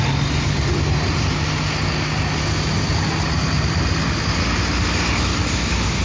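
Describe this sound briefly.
1991 International asphalt patch truck's engine running steadily as the truck drives away across gravel and turns.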